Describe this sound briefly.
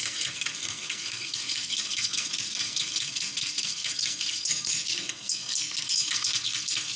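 A wire whisk beating yogurt in a stainless steel bowl.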